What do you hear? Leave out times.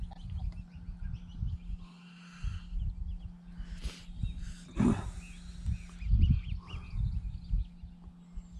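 Geese calling.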